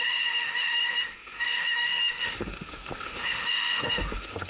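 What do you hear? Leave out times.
Mountain bike brakes squealing in a high, steady whine while being dragged on a descent. The squeal breaks off and returns several times as the brakes are let off and applied again. Underneath it are the rattles and knocks of the bike over rough ground.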